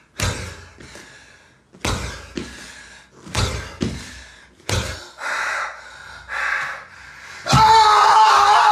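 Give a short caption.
A man gasping and groaning in fits, with several dull thuds in between.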